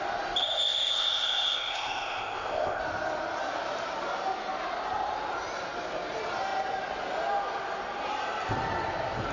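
Referee's whistle: one steady, shrill blast about a second long, just after the start, stopping the wrestling. Crowd chatter echoes in a large hall throughout, with a thump near the end.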